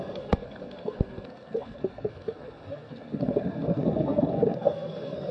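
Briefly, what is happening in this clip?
Scuba diver breathing through a regulator underwater.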